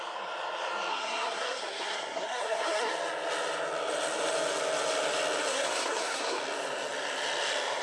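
The twelve 10 cc OS model engines of a 1:10 scale Dornier Do-X flying boat running together in a flyby, a dense drone of many overlapping engine tones. It grows louder to a peak about four and a half seconds in and fades a little near the end.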